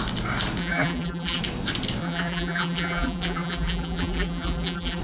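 A man chewing a raw garlic clove with his mouth open: wet crunching and smacking in short, irregular bursts, a few times a second.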